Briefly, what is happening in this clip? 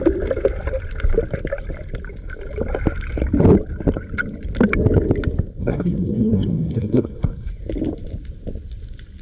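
Muffled underwater sound of water rushing and gurgling against a submerged camera, in uneven deep surges with several louder bursts.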